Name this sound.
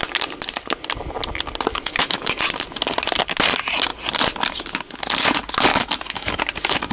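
plastic wrapper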